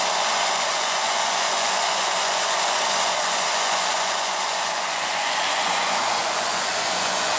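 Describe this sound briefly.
Homemade turbojet engine built around a turbocharger, running steadily and loudly.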